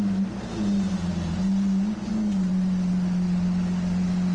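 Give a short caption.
Supercar V12 engines revving and pulling away.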